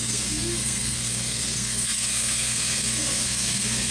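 Bacon pieces sizzling in a frying pan: a steady frying hiss that grows louder about two seconds in.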